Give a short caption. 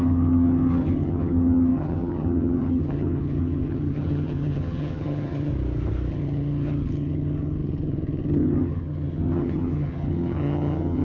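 Enduro motorcycle engine running continuously as the bike is ridden, its revs rising and falling over and over.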